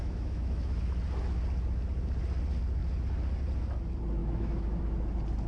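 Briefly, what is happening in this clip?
Fishing boat's engine running steadily with a low drone, water rushing past the hull, and wind buffeting the microphone.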